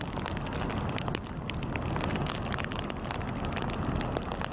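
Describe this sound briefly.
Wind buffeting the microphone: a steady rough rush with many small crackles.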